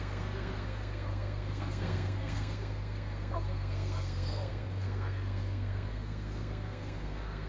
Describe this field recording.
Road Construction, Traffic Sound, Binaural recordings, Sony PCM D50